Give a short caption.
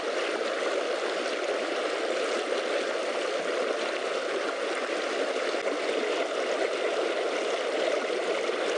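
Shallow mountain stream running over rocks: a steady rush of water.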